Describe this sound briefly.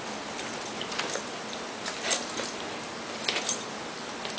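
Bursts of light metallic jingling and scuffling, several times over, as a corgi puppy and a kitten scrabble and wrestle together on carpet against a wicker basket.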